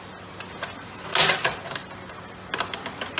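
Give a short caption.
A blade cutting a slot in corrugated plastic drainage pipe: a few sharp clicks and crackles as it snags on the ridges.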